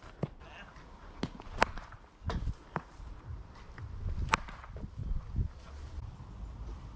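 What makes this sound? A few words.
knocks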